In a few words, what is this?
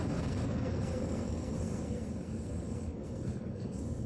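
vehicle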